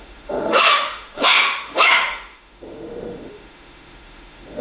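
Small puppy barking in high, sharp yaps: three quick barks about a second in, a quieter, lower sound in the middle, and another bark starting near the end.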